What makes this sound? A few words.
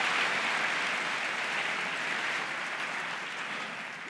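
audience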